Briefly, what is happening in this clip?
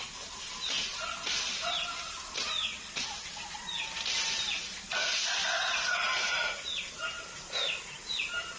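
A bolo machete chopping and slashing through tall cogon grass.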